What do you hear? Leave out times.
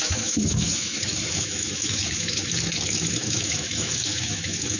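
Kitchen faucet running a steady stream of water into the sink, splashing over food held under it by hand.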